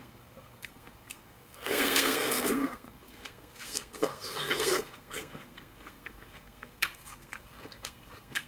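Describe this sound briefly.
Close-up eating sounds of watermelon being bitten and chewed: a run of small wet crunches and clicks.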